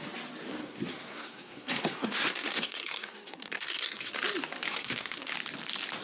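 Plastic packaging crinkling and rustling as it is handled, loudest between about two and four seconds in.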